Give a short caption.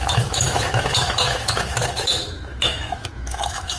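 A kitchen utensil stirring, scraping and clinking against a stainless steel saucepan while mixing the custard cream ingredients.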